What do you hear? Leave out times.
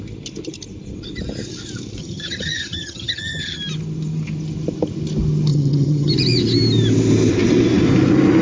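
A motor vehicle approaches and passes on the road.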